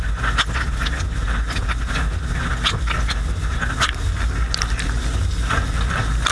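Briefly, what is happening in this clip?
Kenmore dishwasher in its wash cycle, heard from inside the tub: water jets spraying and splashing over a waterproof-cased camera, a loud low rumble with a dense crackle of drops striking the case, played at double speed.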